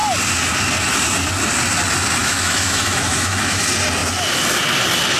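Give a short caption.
Taxiing jet fighters' engines running at ground idle: a steady jet rush with a thin high turbine whine over it.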